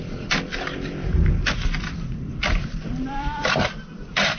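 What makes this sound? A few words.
pickaxe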